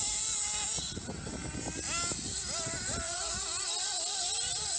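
Small nitro two-stroke engines of 1/8-scale RC buggies buzzing at speed. Their pitch wavers up and down as the throttle changes, with a sharp rev about two seconds in.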